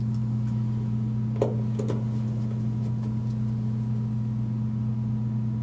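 A few light clicks of small parts being handled and fitted inside a computer case, the sharpest about one and a half seconds in with another just after, over a steady low hum.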